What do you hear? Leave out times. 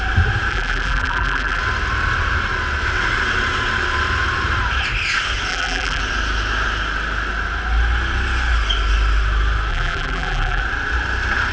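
Go-kart engine heard from on board while lapping, its pitch rising and falling again and again as it accelerates out of corners and lifts into them, over a steady high whine and a heavy low rumble.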